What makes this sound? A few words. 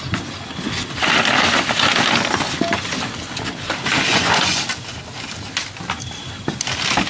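wood knock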